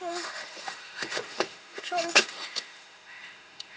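A few light knocks and clicks as a painted wooden panel is handled and pressed into place against a cabinet, with two short wordless vocal sounds.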